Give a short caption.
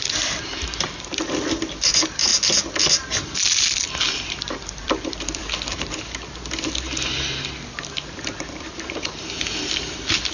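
Small screwdriver clicking and scraping against the metal driveshaft yoke and transfer case of a model RC truck, with hands rustling over the parts, as the yoke's small set screw is worked on. The sounds come in scattered bursts.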